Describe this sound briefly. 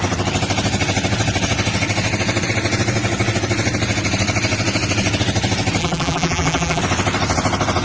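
Portable concrete mixer's engine running steadily, with a constant low hum.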